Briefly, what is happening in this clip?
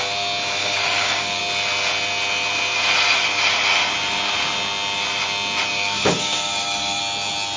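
Electric beard trimmer running steadily as it cuts through a thick beard.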